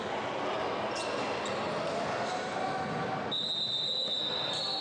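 A basketball is dribbled on a hardwood gym floor, with sharp bounces ringing through a large, echoing hall full of players' noise. About three and a half seconds in, a long high steady tone starts and holds.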